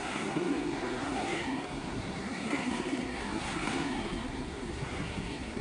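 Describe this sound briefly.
EU07 electric locomotive howling with a steady two-note whine as it comes up to the platform.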